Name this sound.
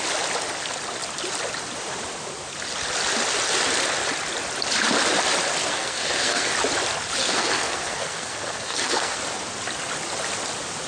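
lapping waves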